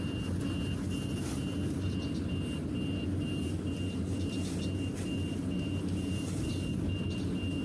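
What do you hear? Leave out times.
Yanmar YH850 combine harvester's diesel engine running steadily, a continuous low drone.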